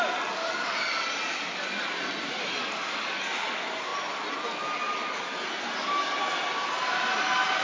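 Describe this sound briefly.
Crowd chatter: many voices talking at once, none standing out, as a steady background hubbub.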